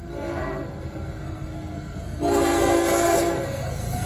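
Florida East Coast diesel freight locomotive sounding its air horn for a grade crossing: one blast ending about a second in, then a louder blast from about two and a half seconds to nearly four. Under it runs the locomotive's low diesel rumble, which grows louder near the end as it reaches the crossing.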